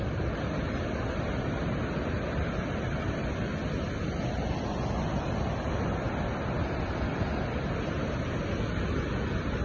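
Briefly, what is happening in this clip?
A river in flood after heavy rain, its muddy water rushing through rocky rapids: a steady, unbroken rush of water.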